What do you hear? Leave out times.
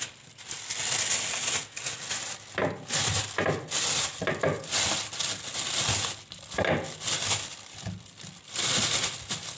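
Thin plastic freezer bag crinkling and rustling in irregular bursts as it is handled and filled with whole peeled oranges.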